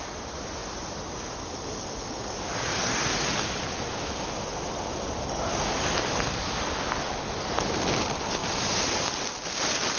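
Wind gusting on the microphone and through the bankside reeds and trees: a constant low rumble, with stronger gusts swelling about two and a half seconds in and several times more.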